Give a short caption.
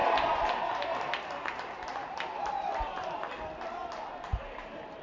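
Live match sound from a football ground: scattered shouts from players and spectators and occasional thuds of the ball being kicked.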